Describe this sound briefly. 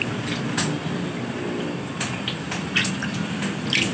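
Gourami and patin catfish gulping and splashing at the water surface: a steady scatter of small splashes, smacks and drips.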